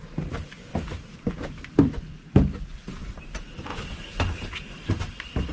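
Footsteps on the wooden boards of an observation deck: uneven knocks and dull thuds as someone walks across the planks.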